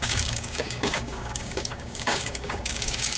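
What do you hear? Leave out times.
Trading-card box and packs being opened by hand: cardboard flaps and foil pack wrappers rustling, crinkling and ripping in several short bursts, with scattered clicks and taps of handling.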